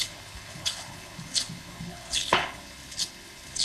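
Squid sizzling as it sautés in a frying pan, a steady hiss. About six sharp clicks of a chef's knife on a plastic cutting board, dicing tomato, are heard over it.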